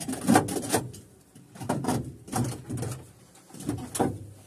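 Wasp nests being knocked and scraped off wooden attic roof boards with a stick: clattering knocks and scrapes in several short runs with brief pauses between them.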